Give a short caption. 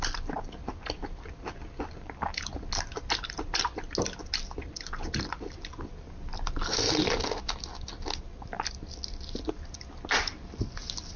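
Close-up eating of raw marinated shrimp: dense, irregular crunching, chewing and wet mouth clicks.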